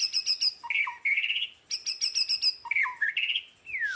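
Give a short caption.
White-rumped shama (murai batu) singing loudly. First come varied whistled phrases with sliding notes.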